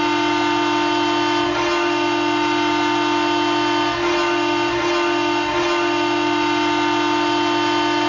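Ice hockey arena goal horn blasting one long, loud, steady low tone, held for about ten seconds.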